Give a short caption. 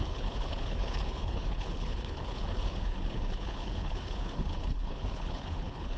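Car driving through heavy rain, heard from inside the cabin: rain on the roof and windscreen and the tyres on the flooded road, over a steady low road rumble.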